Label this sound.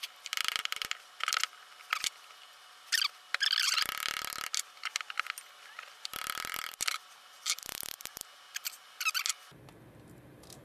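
knife scraping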